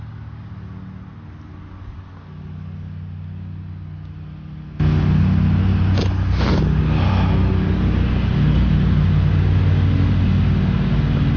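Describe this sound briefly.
An engine running steadily.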